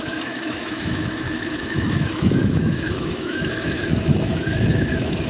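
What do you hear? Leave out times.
Homemade boat live well's aerator and water pump running.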